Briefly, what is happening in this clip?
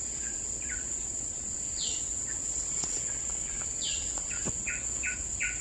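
Tropical forest insects keeping up a steady high-pitched drone, with birds calling over it.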